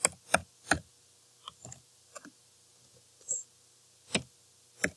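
Computer keyboard being typed on slowly: about a dozen separate keystrokes at uneven spacing, with gaps of up to a second between them.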